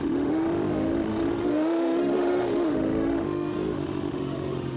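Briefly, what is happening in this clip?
A 140cc four-stroke single-cylinder pit bike engine revving up and easing off again and again while riding, its pitch climbing under throttle and dropping back between pulls. Strong wind buffets the microphone.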